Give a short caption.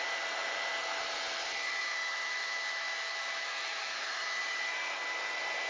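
Handheld hair dryer blowing steadily: a continuous rush of air with a steady high tone in it, running without a break.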